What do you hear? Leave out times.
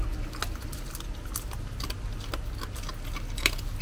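A raccoon chewing dry kibble, with irregular sharp crunches over a steady low rumble.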